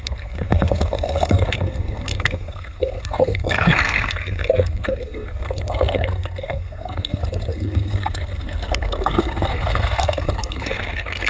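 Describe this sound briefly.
Water sloshing and gurgling around a camera held just under the sea surface, heard muffled underwater: a steady low rumble with scattered knocks and splashes, and a few louder surges of churning water.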